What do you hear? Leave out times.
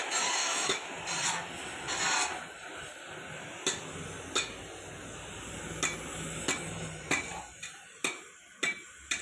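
Oxy-fuel brazing torch hissing steadily while a pipe fitting is brazed.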